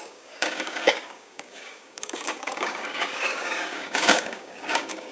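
Plastic rainbow slinky being handled on a tabletop, its coils clicking and rustling against each other in scattered light clacks, with a sharper clack about four seconds in.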